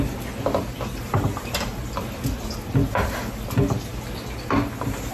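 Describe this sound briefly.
Kitchen knife chopping ham on a cutting board: irregular sharp knocks, sometimes two or three in quick succession, with short pauses between.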